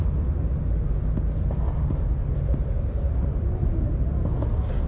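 Steady low rumble, with a few faint knocks of a tennis ball being struck by rackets in a rally.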